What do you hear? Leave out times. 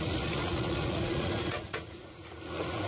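Steady mechanical drone with a constant low hum.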